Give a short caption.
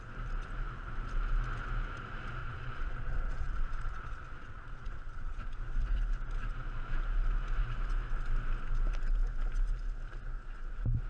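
Wind rush and trail noise from a mountain bike descending a dirt singletrack, heard on a helmet-mounted camera.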